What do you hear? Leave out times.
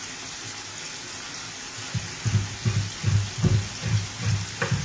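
Knife chopping parsley on a wooden cutting board.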